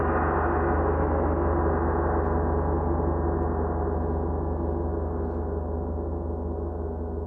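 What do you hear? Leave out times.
A 32-inch Oetken Komet No 3 gong ringing out after a strike, with no new stroke. Its sound fades slowly and evenly: the bright upper shimmer dies away first while the lower tones carry on.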